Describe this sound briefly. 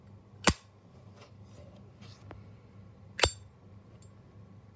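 Zippo lighter's hinged metal lid being flipped open and snapped shut again and again.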